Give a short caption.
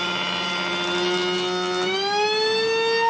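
Table-mounted router running with a loud, high whine.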